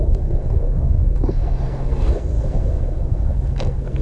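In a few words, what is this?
wind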